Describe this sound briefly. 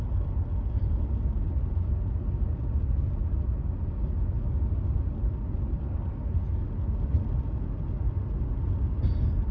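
Car driving along a paved road, heard from inside the cabin: a steady low rumble of tyre and engine noise.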